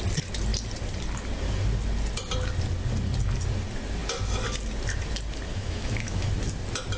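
Broth being ladled from an enamel pot into a ceramic bowl with a plastic ladle: liquid splashing and dripping, with short clicks of the ladle against the pot, over a steady low rumble.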